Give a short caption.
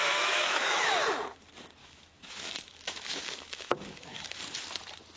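Stihl MSA 200 C battery chainsaw cutting through a stump of very hard she-oak.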